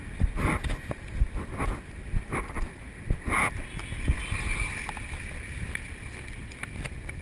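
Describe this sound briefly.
Handling noise on a GoPro Hero2 being carried on a walk: a low rumble with irregular knocks and rubs, wind on the microphone.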